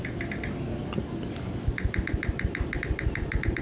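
Samsung keyboard key-press sounds from a Samsung Galaxy A55 5G's speaker as someone types on its touchscreen. A few faint clicks come first, then from a little after halfway a quick, even run of about six or seven clicks a second.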